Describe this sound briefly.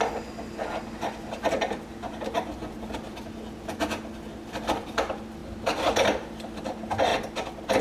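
Kitchen sink basket strainer's washers and locknut being fitted and threaded on by hand from beneath the sink: irregular scraping, rubbing and clicking, over a steady low hum.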